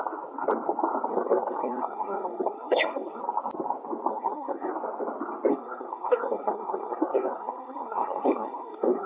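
House finch nest at close range: a steady rustling and scratching as the female and her nestlings shift in the nest, with many irregular ticks and a few short squeaky chirps while she feeds them.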